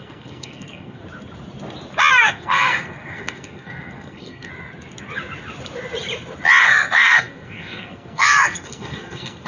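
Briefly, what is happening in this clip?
A flock of house crows cawing.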